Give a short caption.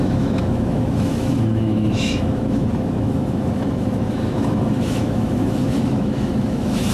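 Car cabin noise in slow-moving traffic: a steady low engine and road rumble.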